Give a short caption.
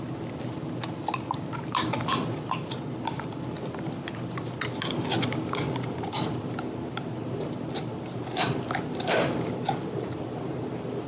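Dog chewing a rawhide strip.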